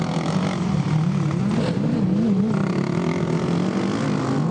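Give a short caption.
Racing ride-on lawn mower engines running hard on a dirt track, several at once, their pitch rising and falling as the drivers work the throttle.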